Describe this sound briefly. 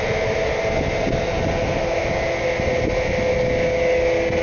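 Scale MD 369 RC helicopter in flight.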